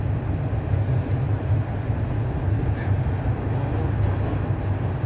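Steady low rumble of a TTC subway train running, heard from inside the passenger car.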